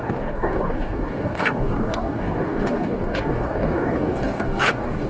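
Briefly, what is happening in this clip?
Underwater water ambience: a steady watery hiss broken by a few sharp clicks.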